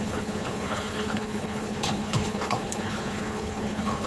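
Kitchen knife slicing a shiitake mushroom on a plastic cutting board: a few light knocks of the blade against the board, bunched about two to three seconds in, over a steady low hum.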